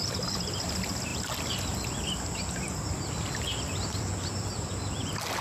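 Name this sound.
wading splashes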